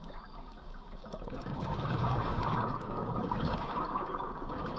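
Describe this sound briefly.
Scuba diver's breathing through a regulator, heard underwater.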